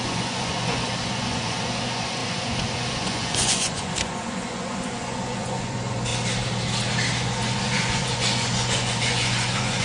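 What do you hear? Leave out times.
Steady low hum in a small room.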